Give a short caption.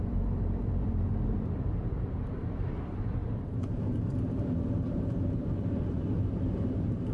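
Car driving at a steady speed: a constant low rumble of road and engine noise.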